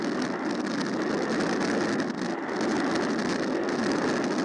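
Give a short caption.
Skateboard wheels rolling over asphalt, picked up by a camera strapped under the deck: a loud, steady rolling noise with rattles and sharp clicks.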